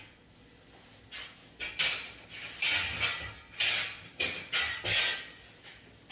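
Metal-framed linen trolleys clattering as they are wheeled and pushed into place, with a quiet start and then a run of sharp metallic knocks and rattles in the second half.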